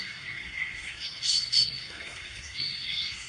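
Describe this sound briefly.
Small songbirds chirping and singing in short, high phrases, repeated again and again.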